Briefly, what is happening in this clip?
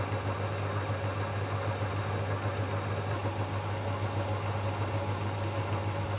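A Halifax 524 metal lathe starting up and running.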